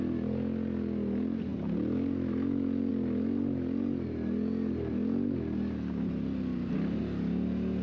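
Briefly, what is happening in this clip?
Quad bike (ATV) engine running close up under varying throttle, its pitch rising and falling again and again.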